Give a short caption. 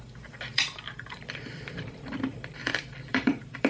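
A mouthful of Warheads Extreme Sour hard candies being chewed.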